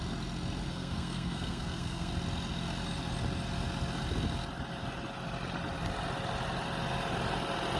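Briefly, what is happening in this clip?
John Deere farm tractor's diesel engine running steadily as it works a tilled field, growing gradually louder as the tractor approaches.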